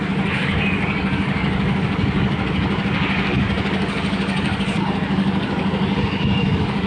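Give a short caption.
A rail vehicle's engine running steadily, a constant low hum.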